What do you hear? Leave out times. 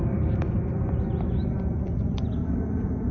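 Steady, low distant rumble of a high-flying twin-engine jet airliner passing overhead.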